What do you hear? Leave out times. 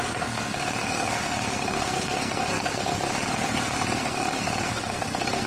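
Small single-cylinder air-cooled engine from a 1942 aircraft auxiliary power unit, running unevenly near idle. It is blipped up in revs and falls back several times.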